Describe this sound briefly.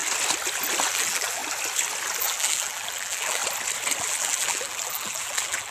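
Legs wading through a shallow, rocky river: water sloshing and splashing in an uneven rhythm of steps over the steady rush of the stream.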